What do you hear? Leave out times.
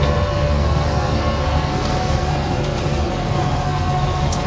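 Twin Suzuki outboard motors on a towboat running under way, a steady low drone with a few held tones.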